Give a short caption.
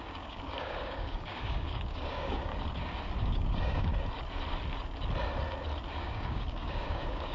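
Wind buffeting the microphone while an Orbea mountain bike is ridden over cracked pavement, with tyre noise and small rattles from the bike.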